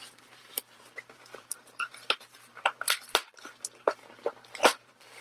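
Cardboard shipping box being torn open by hand: irregular sharp snaps, crinkles and rustles of cardboard and packing.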